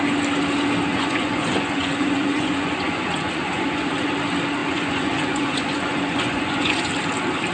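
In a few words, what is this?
running tap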